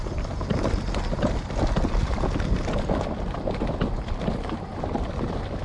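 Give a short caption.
A Brompton folding bicycle ridden over a rough gravel and grass track: its small tyres crunch on the gravel and the bike rattles over bumps in a dense run of irregular clicks and knocks.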